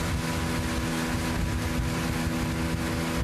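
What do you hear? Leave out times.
A boat's motor running steadily under way, its even hum over a constant rushing hiss of wind and water.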